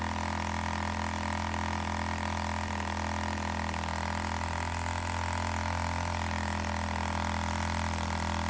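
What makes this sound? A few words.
model diesel engine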